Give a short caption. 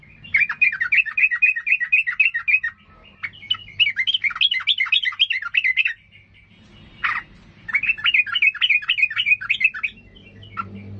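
Caged yellow-vented bulbul (trucukan) singing loudly and vigorously.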